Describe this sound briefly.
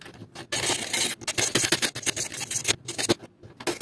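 Diagonal side cutters snipping a black plastic DVD-drive part, heard as a string of separate sharp snaps.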